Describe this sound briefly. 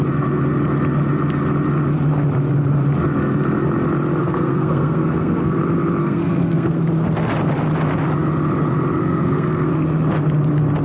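Small motorcycle engine running at a steady cruise, its pitch drifting slightly up and down, over a continuous hiss of tyres on a wet road.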